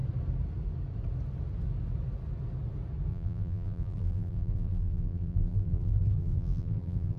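Steady low rumble of a car driving on a wet, slushy road, heard from inside the cabin: road and engine noise.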